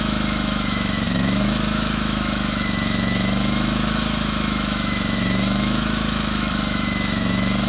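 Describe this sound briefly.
Firman W01785 inverter generator's engine running.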